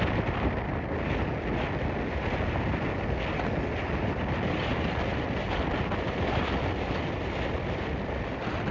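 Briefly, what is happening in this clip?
Steady, heavy wind rushing over the microphone while moving along a road, with a low rumble underneath.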